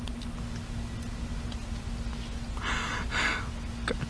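A man's quiet sniff, then two audible breaths about three seconds later and a small click near the end, as he holds back tears. A faint steady hum runs underneath.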